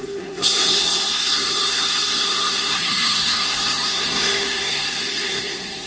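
Automatic-labelling CNC router running: under a second in, a loud hissing, whirring machine noise starts suddenly and holds steady, fading slightly. A single sharp knock comes near the end, over a steady low hum.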